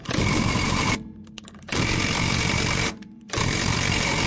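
Draper cordless impact wrench hammering on a seized wheel nut in three bursts, the last the longest, as it is run forward and backward to clear the thread.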